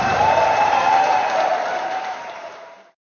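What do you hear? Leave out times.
Audience applauding a live band as its last note dies away.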